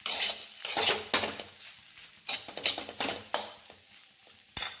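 A spatula stirring and scraping dry shredded chicken thoran around a wide metal pan: a run of scrapes and knocks against the pan, roughly two a second, with one sharper knock near the end.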